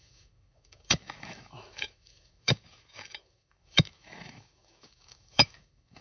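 A small hand mattock digging into stony ground. It strikes four times, about a second and a half apart, each blow a sharp clink of the metal head on stone, with softer scrapes and knocks of soil and rock between the blows.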